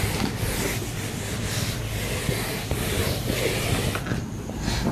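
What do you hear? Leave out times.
Hand-held whiteboard eraser scrubbing back and forth across a whiteboard, a hissing rub that swells with each stroke.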